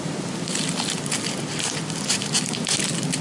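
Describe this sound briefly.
Dry nori seaweed sheet crinkling and crackling as it is folded by hand around rice, salmon and avocado into a hand roll.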